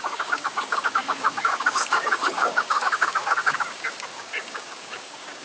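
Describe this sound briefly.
Chukar partridge calling.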